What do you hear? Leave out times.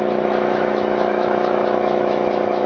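Diesel-electric freight locomotives, a Utah Railway MK50-3 and an Australian-built EMD SD50 with EMD 16-645 prime movers, running past.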